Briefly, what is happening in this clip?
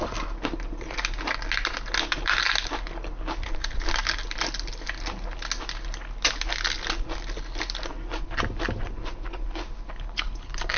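Raw iceberg lettuce crunching as it is bitten and chewed close to the microphone, in a steady run of crisp crunches with a few louder bites.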